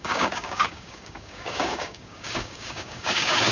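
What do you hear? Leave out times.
Bubble wrap and plastic packaging rustling as hands dig through a cardboard box: a few brief handling sounds.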